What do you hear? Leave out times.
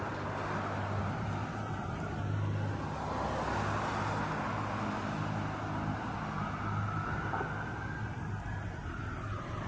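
Fire ladder truck responding with its siren wailing, the pitch rising and falling over and over.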